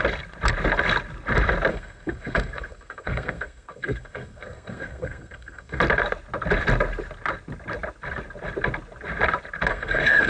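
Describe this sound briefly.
River riffles rushing and slapping against a plastic kayak's hull in irregular splashes.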